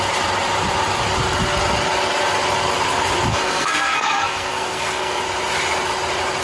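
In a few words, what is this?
hydraulic press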